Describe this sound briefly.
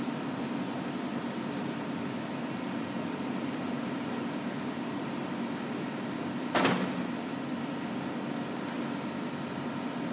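Stone-cutting saw running steadily through a stack of red travertine slabs, a constant machine hum with a faint high whine.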